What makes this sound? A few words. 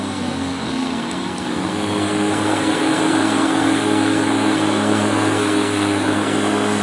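motor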